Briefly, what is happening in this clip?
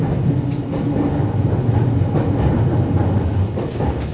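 Meitetsu electric commuter train running, heard from inside the carriage.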